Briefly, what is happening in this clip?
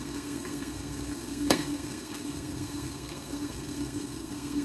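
Curry chicken simmering and bubbling in an electric pot over a steady hum.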